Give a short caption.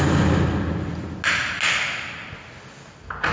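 Metal grille safety gate being handled, clanking with ringing metallic hits.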